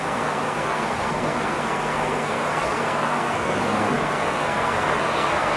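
Distant DF200 diesel-electric freight locomotive approaching: a faint, steady low engine hum under a haze of noise, growing slightly louder toward the end.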